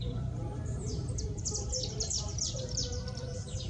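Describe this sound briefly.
A small finch singing.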